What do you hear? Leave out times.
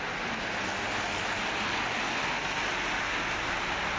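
Cars driving past on a wet, slushy road, their tyres hissing steadily.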